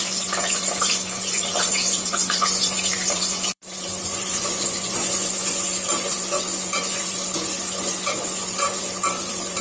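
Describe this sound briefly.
Fresh-cut potato sticks deep-frying in hot oil in a pot: a steady sizzling hiss with many scattered crackles and pops.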